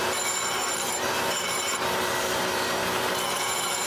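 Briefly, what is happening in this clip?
Air die grinder running at speed, its abrasive disc grinding the steel edge of a tractor finishing mower blade to sharpen it: a steady high whine over a loud rasping hiss.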